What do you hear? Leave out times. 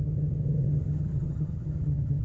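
Yamaha MT-07's 689 cc parallel-twin engine running at low road speed.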